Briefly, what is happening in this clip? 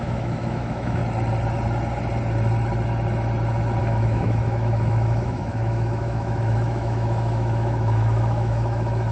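JCB 3DX backhoe loader's diesel engine running steadily as the backhoe digs and dumps mud, swelling a little as it takes the load.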